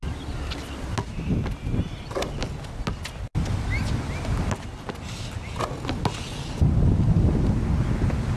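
Basketball bouncing on an outdoor hard court in scattered, irregular thuds as it is dribbled and lobbed, with wind rumbling on the microphone. The sound drops out briefly twice.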